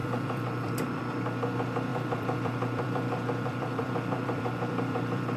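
Metal lathe running with its chuck spinning at a constant speed: a steady mechanical hum.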